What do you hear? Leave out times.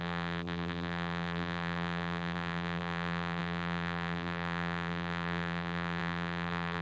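KD 820 Pro mini rice milling machine running steadily while milling paddy.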